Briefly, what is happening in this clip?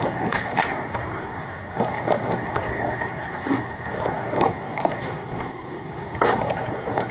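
Metal spoon clinking and scraping against a metal cooking pot and a china plate as food is spooned out, in scattered sharp clicks with quiet gaps between.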